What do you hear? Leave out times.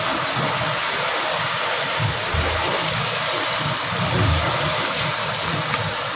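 Potato slices deep-frying in hot oil, a steady sizzle of moisture still bubbling out of them: while the bubbling goes on, the chips are not yet crisp.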